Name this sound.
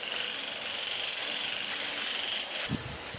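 insects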